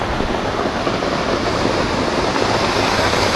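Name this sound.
waterfall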